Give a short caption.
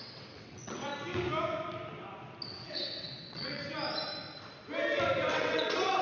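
Basketball dribbled on a hardwood gym floor, with short high sneaker squeaks and players calling out, echoing in a large gym.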